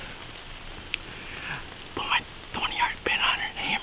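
A man whispering excitedly, mostly in the second half, after a pause with a single small click about a second in.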